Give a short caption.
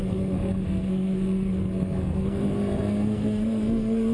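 Honda Civic Type R EP3's K20 four-cylinder engine heard from inside the cabin under hard track driving.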